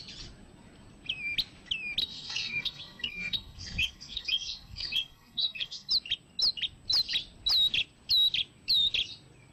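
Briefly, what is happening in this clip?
Long-tailed shrike (pentet/cendet) singing: rapid runs of short, sweeping whistled notes in phrases with brief pauses.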